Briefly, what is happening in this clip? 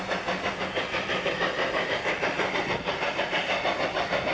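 Steam-hauled train of coaches rolling past close by with a loud hiss and rumble.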